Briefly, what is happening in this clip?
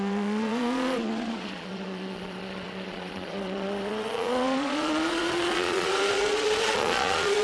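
Kawasaki ZX-10R inline-four superbike engine recorded onboard.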